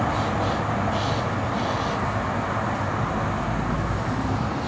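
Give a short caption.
Steady town ambience of distant road traffic, an even hum with no single event standing out.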